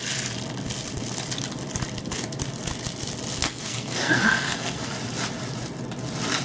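Plastic shrink-wrap being torn and peeled off a Blu-ray case, crinkling and crackling steadily.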